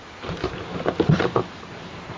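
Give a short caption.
Plastic-wrapped firework packs being handled in a cardboard box: scattered light rustles and taps.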